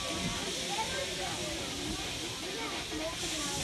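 Steam locomotive hissing steadily as it runs, with faint voices underneath.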